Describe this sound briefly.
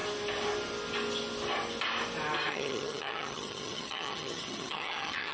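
Knife slicing garlic on a cutting board.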